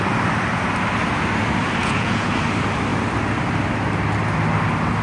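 Steady outdoor background noise: an even hiss over a low hum, with no distinct event.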